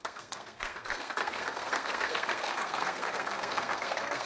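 Audience applauding: scattered single claps at first, thickening within the first second or two into steady applause.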